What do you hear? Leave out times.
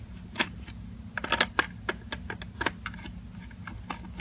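Scattered small clicks, taps and scrapes of a screwdriver working the screws and the plastic shell of a 9 mm 50-round Glock drum magazine being handled during disassembly.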